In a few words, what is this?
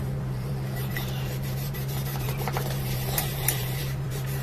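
cloth rubbing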